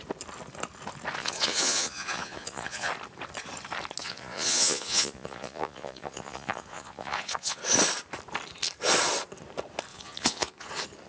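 Close-miked eating of thick Chinese glass noodles: slurping them in and chewing, with several louder slurps spread through.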